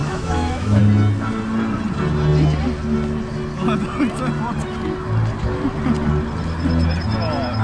Kuželov, wind mill, hornacke slavnosti
traditional folklor feast at Kuzelov, happening every july. local people from several villages around singing and dancing.
24 July 2011, ~20:00